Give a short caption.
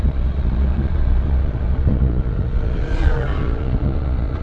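Honda NC700X's parallel-twin engine running as the motorcycle rides along at road speed, under a heavy, steady rumble of wind on the bike-mounted action camera's microphone.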